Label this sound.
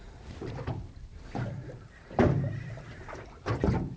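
boat hull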